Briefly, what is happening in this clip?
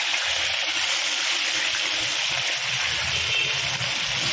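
Chicken pieces deep-frying in hot oil in an iron kadai.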